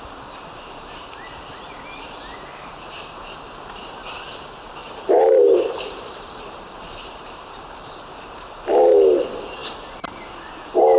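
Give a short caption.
Nicobar pigeon calling.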